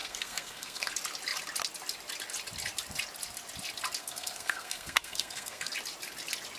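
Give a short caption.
Raindrops pattering and dripping: a dense, steady crackle of many small drops landing.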